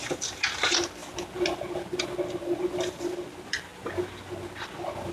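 Pages of a paper booklet being flipped by hand: a quiet series of light, uneven page flicks and rustles.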